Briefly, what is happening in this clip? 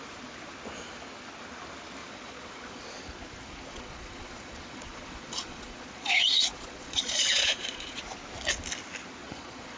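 Leafy vegetables being handled and pushed into a hollow bamboo tube.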